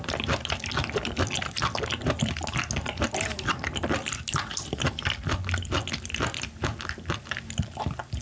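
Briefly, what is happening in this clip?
Close-miked chewing and crunching of seafood, many quick wet bites and crunches one after another.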